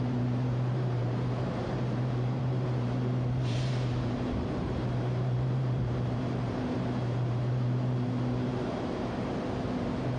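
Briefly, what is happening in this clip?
Steady low hum of an SRT Red Line electric commuter train standing at the platform, its onboard equipment running and dropping out briefly now and then.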